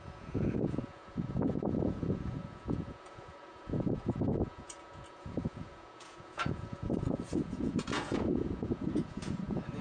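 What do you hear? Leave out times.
Irregular knocks, scrapes and rattles of hands removing the side panel from the declination fork arm of a 16-inch Meade LX200GPS telescope, over a faint steady hum.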